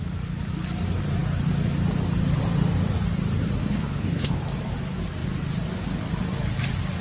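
Steady low motor rumble, with a few faint clicks.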